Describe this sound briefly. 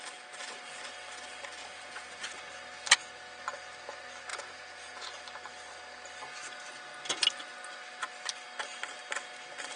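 Small Wenger pocket knife slicing partly frozen chicken breast on a plastic cutting board: repeated cutting strokes and light taps of the blade on the board, with a few sharper, louder clicks scattered through.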